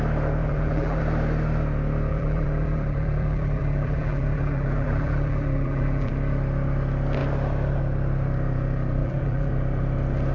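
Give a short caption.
Four-wheeler ATV engine running at a steady pace on a trail, with tyres swishing through water-filled ruts.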